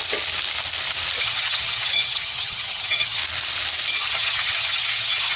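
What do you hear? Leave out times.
Freshly added sliced onions frying in hot mustard oil in a kadhai: a steady sizzle, with a ladle stirring through them and a few sharp clicks.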